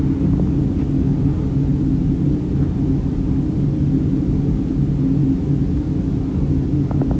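Steady low background hum, with a quick run of soft clicks near the end, like a computer mouse being clicked or scrolled.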